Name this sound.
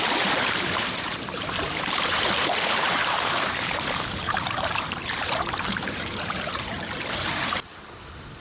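water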